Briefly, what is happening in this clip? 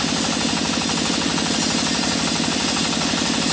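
Sawmill bandsaw running steadily while its blade cuts through mahogany timber: an even mechanical drone with a fast regular pulse and a hiss from the cut.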